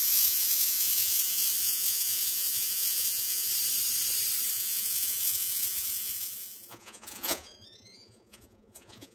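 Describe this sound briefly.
Nuwave Duet pressure cooker venting through its pressure-release valve.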